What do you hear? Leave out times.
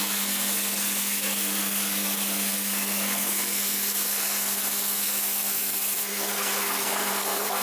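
CNC plasma cutter's arc cutting 2 mm mild steel sheet: a loud, steady hiss over a low hum.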